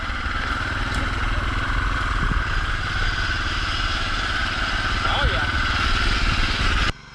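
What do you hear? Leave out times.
Modified riding mower engines running and revving under load, mixed with people's voices.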